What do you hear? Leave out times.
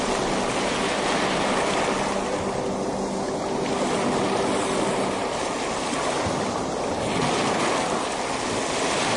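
Ocean surf breaking and washing up a beach.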